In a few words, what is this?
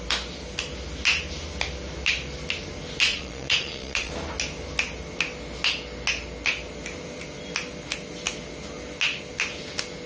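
finger snapping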